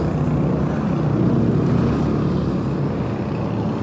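Steady roadside traffic noise: engines and tyres of passing vehicles, a bit noisy.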